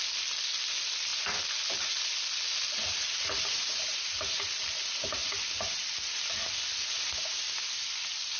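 Chopped onions and crushed garlic sizzling in butter and oil in a nonstick frying pan, a steady hiss, as they are sautéed. From about a second in, a slotted spatula stirs them, scraping and tapping against the pan at irregular intervals, several times a second at most.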